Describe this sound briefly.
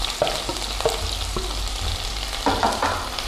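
Sliced onions sizzling as they hit hot oil in a nonstick pan, with a slotted spatula knocking and scraping a few times as the onions are pushed in.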